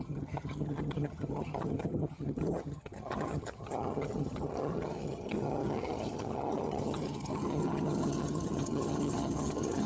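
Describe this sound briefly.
Wheels of a child's plastic ride-on toy and inline skates rolling on rough asphalt: a continuous gritty rumble with many small clicks and scrapes, with children's voices mixed in.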